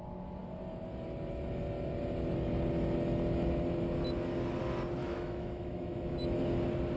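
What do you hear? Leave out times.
Race car engines running, first one steady note that revs up.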